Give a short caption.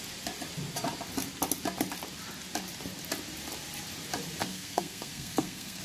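Fingers squishing and kneading a wet spice paste in a stainless steel bowl.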